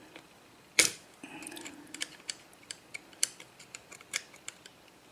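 Metal clicks from a picked pin-tumbler lock cylinder and the tool in its plug being worked by hand while trying to remove the retaining clip: one sharp click about half a second in, then a string of lighter, irregular clicks and ticks.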